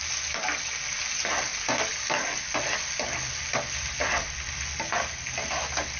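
Chopped onions sizzling in hot oil in a frying pan while a metal spatula stirs them, scraping and tapping against the pan about twice a second over a steady hiss.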